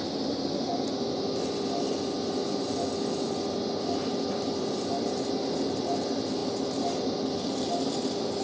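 Operating-room background noise with faint, evenly spaced short beeps from a patient monitor. A high hiss joins in about a second in and comes and goes in short stretches.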